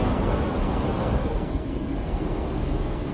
wind draft loop 2
An indoor recording of a strong wind/draft blowing through the window/door gaps, edited to loop seamlessly.
air, airflow, ambience, blow, current, door, draft, gap, gust, home, house, household, loop, nature, storm, strong, weather, wind, window